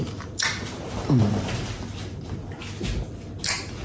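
Close-up eating sounds of someone chewing a Kool-Aid pickle: three sharp mouth smacks and a short falling 'mm' hum about a second in.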